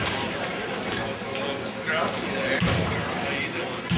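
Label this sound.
basketball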